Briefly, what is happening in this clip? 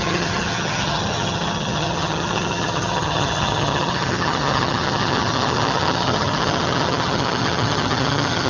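Heavy diesel engines of a loaded logging truck and a crawler bulldozer running steadily.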